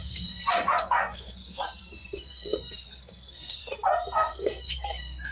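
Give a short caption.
A dog barking in several short barks, in small groups, with high repeated bird chirps behind it.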